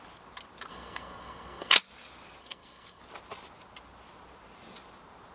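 A suppressed AR-15-type SPR rifle firing one shot, a single sharp report about one and a half seconds in, with a few faint metallic clicks of handling around it.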